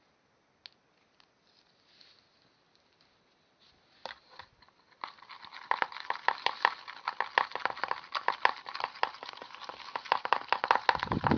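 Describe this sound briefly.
Glue-and-shaving-foam slime being stirred with a utensil in a plastic bowl.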